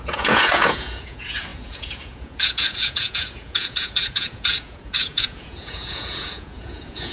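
Hands handling the opened plastic case of a cheap voltage meter, making a series of short, irregular rubbing and scraping sounds.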